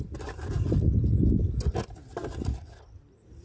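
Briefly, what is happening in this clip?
Hand hoes chopping into and scraping soil in irregular strokes as a furrow is dug.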